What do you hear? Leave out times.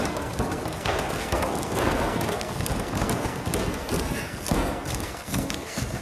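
Children's karate training on a gym floor: a dense, continuous jumble of thuds and taps, with voices mixed in.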